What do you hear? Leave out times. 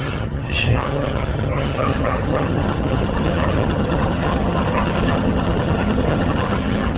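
Steady engine drone under heavy wind rumble on a motorcycle being towed behind a car on a strap to bump-start it.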